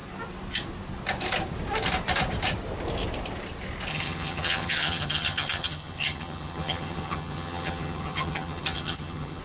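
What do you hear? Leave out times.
Clusters of metal clicks and clinks from a boat trailer's bow winch and safety chain as the winch strap and chain are released from the boat's bow eye, over a steady low engine idle.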